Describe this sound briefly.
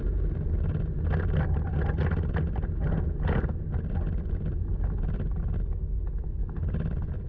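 Toyota Tacoma driving slowly over a rough dirt trail: a steady low rumble from the engine and tyres, with frequent squeaks and sharp knocks from the truck over the bumps.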